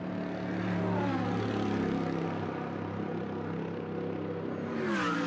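Mercedes-Benz SLS AMG GT3's 6.2-litre naturally aspirated V8 running at low, steady revs as the race car drives slowly along the pit lane. The pitch drops about half a second in, holds level, then falls sharply near the end as the car passes close.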